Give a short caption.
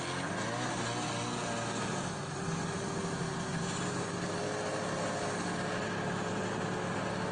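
Vintage snowmobile engine running as the sled travels, its pitch rising and falling with the throttle.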